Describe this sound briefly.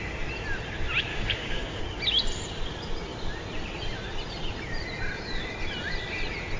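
Wild birds chirping and calling: many short rising and falling calls overlapping.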